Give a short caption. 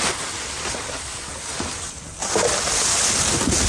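Trash being rummaged through: plastic garbage bags and bubble wrap rustling and crinkling, with scattered knocks and clunks of items being shifted.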